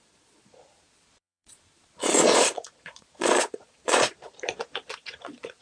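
A person slurping ramen noodles from budae-jjigae: one long slurp about two seconds in and two shorter ones, followed by a quick run of wet chewing clicks.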